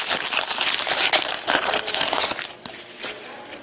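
Silver foil wrapper of a Panini Titanium hockey card pack being torn and crinkled, a dense crackle for the first two and a half seconds or so, then dying down to a few light clicks as the cards come out.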